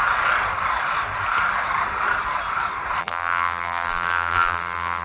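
A flock of demoiselle cranes calling in flight: many croaking calls overlapping into a continuous chorus.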